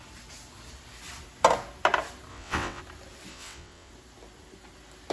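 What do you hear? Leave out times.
A metal baking sheet is lifted out of an oven and set down on a granite countertop: a few scattered knocks and clatters.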